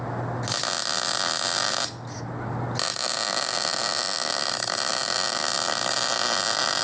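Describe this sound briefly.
Electric arc welding.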